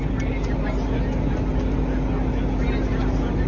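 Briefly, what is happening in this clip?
Indistinct voices of people talking over a steady low machine hum, with a few sharp clicks.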